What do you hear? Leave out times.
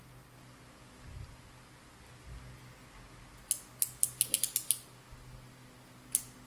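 A twist-up lipstick pencil clicking.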